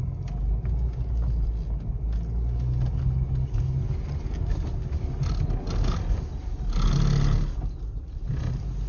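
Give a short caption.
Mercedes-Benz 200TE (S124) four-cylinder petrol engine heard from inside the cabin, revving up and down repeatedly as the estate slides on snow.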